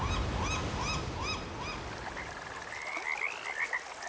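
Pacific tree frogs calling in a rapid series of short croaks, about four a second, that fade out about two seconds in; a higher, rising run of notes follows near the end.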